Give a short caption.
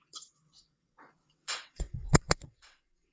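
Close-up mouth sounds of a person eating a slice of chicken fajita pizza: scattered chewing and wet clicks.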